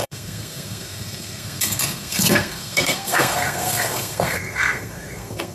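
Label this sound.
cooking utensils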